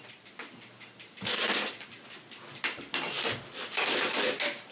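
A city bicycle with a plastic front basket being wheeled and lifted by hand, rattling and knocking in several short clatters with small ticks between them.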